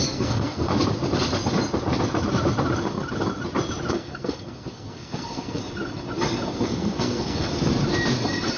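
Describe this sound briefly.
An HST train with Class 43 power cars, heard through an open coach window as it rolls over pointwork and rail joints: a dense run of wheel clicks and clatter, with a steady droning tone that comes and goes.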